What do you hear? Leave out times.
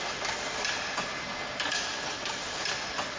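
Crimped wire screen-mesh weaving machine running: a steady clattering rhythm of sharp regular knocks as the loom beats in the weft wire, with a faint steady whine underneath.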